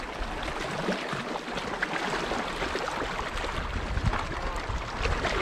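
Small waves lapping and splashing against a rocky shoreline in a steady, crackling wash.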